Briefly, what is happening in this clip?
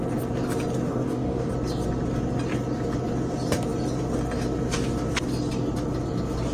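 Soft rustling and scattered light taps of a flour tortilla being folded and rolled by hand on a wooden board, over a steady low hum.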